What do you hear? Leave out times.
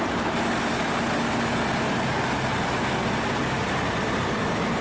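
Fire trucks' engines running as they roll slowly past.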